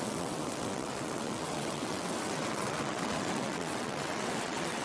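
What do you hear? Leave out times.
Ocean surf breaking and washing up a sandy beach.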